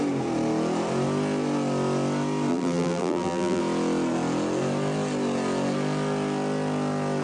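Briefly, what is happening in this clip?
Ford F-150 pickup doing a burnout: the engine is revved hard and held high while the rear tyres spin.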